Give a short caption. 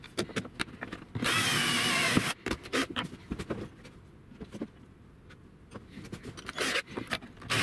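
Cordless drill boring into laminated plywood.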